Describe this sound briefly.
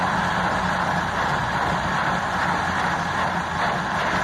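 Heavy diesel truck engines running hard in a convoy climbing a steep dirt road: a steady, loud, rough drone under heavy load.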